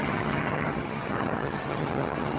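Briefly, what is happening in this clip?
Kumamoto City streetcar running on street track: a steady rumble of wheels on rail.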